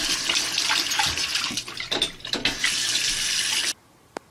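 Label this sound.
faucet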